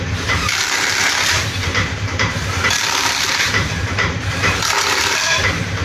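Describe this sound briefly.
A hand tool scraping metal in slow, even strokes.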